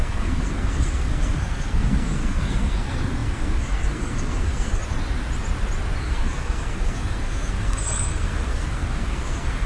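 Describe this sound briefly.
Steady background noise, a low rumble with a hiss above it, and scattered faint high-pitched chirps throughout, like outdoor ambience with small birds.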